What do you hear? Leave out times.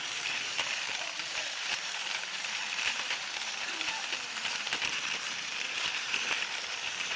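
Toy train running on plastic track with a camera riding on it: a steady, loud whirr and rapid rattle of the small motor, gears and wheels.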